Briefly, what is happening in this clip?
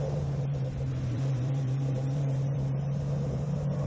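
Stock car's engine heard on board, running hard the whole time.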